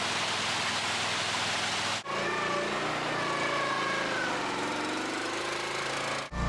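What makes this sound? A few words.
power buggy engine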